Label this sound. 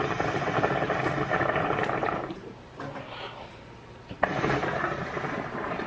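hookah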